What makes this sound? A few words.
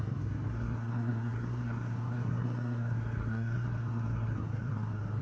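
ATV engine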